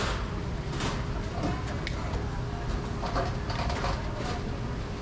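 A small knife shaving the skin off a guava in short, separate scraping strokes, over a steady low background rumble with faint voices.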